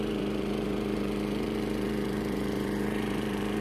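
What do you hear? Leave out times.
Toro walk-behind push lawnmower's engine running steadily while mowing grass, loud and even in pitch.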